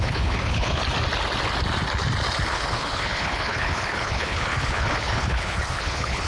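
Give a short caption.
Fountain jet spraying up and falling back into a pool basin: a steady splashing of water, with wind rumbling on the microphone.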